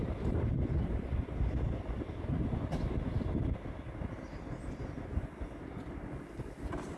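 Wind buffeting the microphone: an uneven, gusty low rumble, heavier in the first half and easing off about three and a half seconds in.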